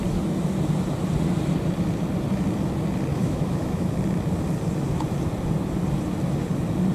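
Car engine idling, a steady low hum with a low rumble under it, heard from the car.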